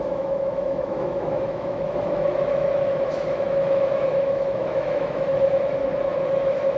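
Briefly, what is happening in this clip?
SMRT C151C MRT train heard from inside the passenger car while running at speed: a continuous rumble of wheels on rails.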